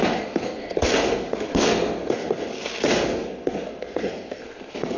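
Aerial fireworks bursting overhead: over a dozen sharp bangs, the loudest in the first three seconds with crackling trailing after them, growing fewer and fainter toward the end.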